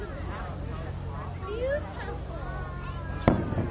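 A single sharp firework bang about three and a half seconds in, over the chatter of a street crowd.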